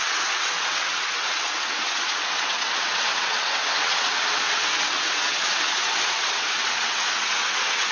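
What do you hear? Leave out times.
Marx Santa Fe toy train running steadily around its track, its motor and wheels on the metal rails giving an even, hiss-like rattle.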